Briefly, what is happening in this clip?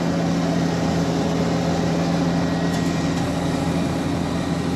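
Vögele Super 1800-3 tracked asphalt paver's diesel engine running steadily with a constant low hum.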